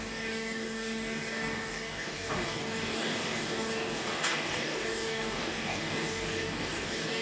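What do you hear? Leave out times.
MC630 hydraulic scrap metal baler and a loading excavator running: a steady machine hum.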